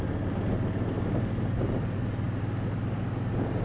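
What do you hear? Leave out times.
Motorcycle engine running steadily while riding along a street, with wind noise on the microphone.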